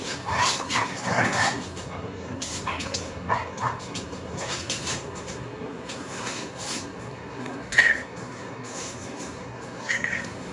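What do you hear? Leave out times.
Two Rhodesian ridgebacks, an adult and a young puppy, play-wrestling.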